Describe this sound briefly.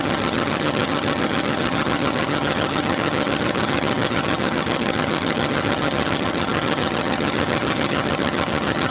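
Roberts six-cylinder two-stroke aero engine starting on a test stand.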